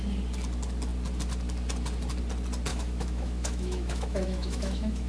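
Meeting-room tone: a steady low electrical hum, with light clicks and taps scattered irregularly through it.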